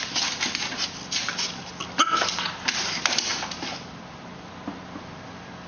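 A French bulldog's claws and body scrabbling and rubbing against a molded shell chair seat as it wriggles and rolls: a rapid run of scratchy scuffs that stops about four seconds in.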